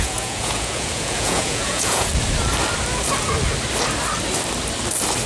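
Outdoor ambience: a steady hiss, with faint voices of people talking in the background and wind rumbling on the microphone at the start.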